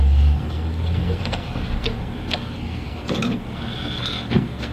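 A few light metallic clicks and ticks, irregularly spaced, as steel puller bolts and a rod are handled and fitted into an engine's crankshaft pulley, with a brief low hum at the start.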